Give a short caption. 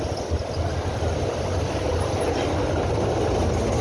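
Motorcycle engine running under way, heard from the bike itself, with steady road and wind noise and the sound of surrounding traffic; the engine pitch rises and falls a little with speed.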